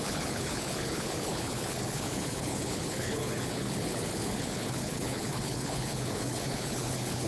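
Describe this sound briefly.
Paper lamination machine running.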